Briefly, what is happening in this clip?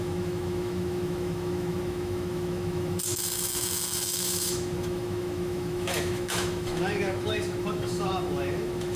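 Stick-welding arc tacking a steel saw blade onto a shovel blade.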